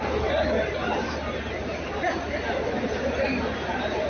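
Crowd chatter: many voices talking over each other at once, with a low steady hum underneath and one brief louder sound about two seconds in.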